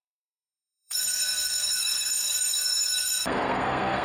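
Silence, then about a second in a steady high-pitched ringing tone starts, holds without change and cuts off suddenly near the end, leaving faint room tone.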